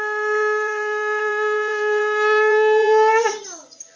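Conch shell (shankha) blown in one long, steady note. The note wavers and breaks off about three and a half seconds in.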